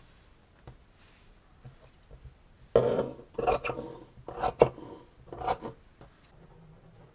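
Dressmaking scissors cutting through thin printed fabric: faint rustling at first, then a run of about five quick snips in the second half.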